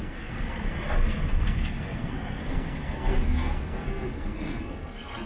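Hiroshima Electric Railway 700-series tram running on street track, heard from inside the car: a steady low rumble of wheels and motors that eases off near the end, when a faint high squeal comes in.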